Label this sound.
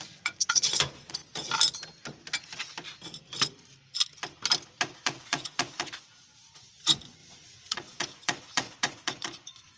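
metal tools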